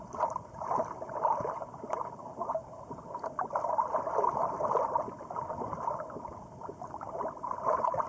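Small ocean waves lapping and gurgling close to the microphone, which is held just above the water surface: a steady run of irregular little sloshes and splashes.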